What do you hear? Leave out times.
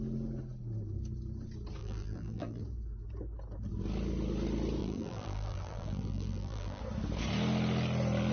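2008 Mitsubishi Endeavor's 3.8-litre V6 engine running as the SUV crawls along a dirt trail, heard from inside the cabin.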